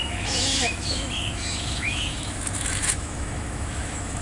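Birds chirping in short, curved notes about once a second, with two brief rustling swishes and a steady low rumble underneath.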